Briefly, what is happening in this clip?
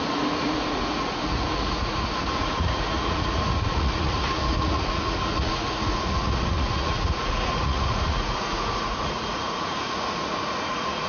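Jet airliner engines running at taxi power as a Boeing 787-9 rolls toward the runway: a steady high whine.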